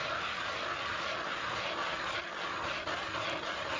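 Hand-cranked ice auger drilling through lake ice: the spiral blades scrape and grind steadily as they shave the ice, with a faint repeating rasp as the crank turns.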